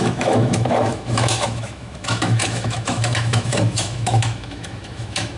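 Stiff transparent plastic packaging being pried open and pulled off a small speaker box: irregular sharp crinkles and clicks of the plastic under the fingers.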